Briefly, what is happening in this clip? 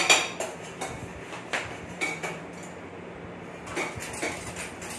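Metal utensil clinking and scraping against a small stainless-steel pot while stirring on an induction cooktop: irregular light clinks throughout.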